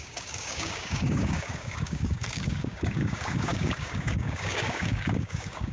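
Wind buffeting the microphone in uneven gusts, over the wash of water around a small boat.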